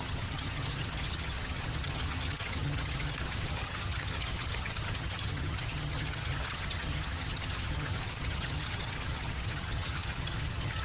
Schulstr., Beselich Niedertiefenbach - playground, rain drops
playround near old school, under the big oak tree ("Hitler-Eiche"), rain drops falling from the leaves, an aircraft, distant voices
(Sony PCM D50, DPA4060)
Beselich, Germany, 13 July 2014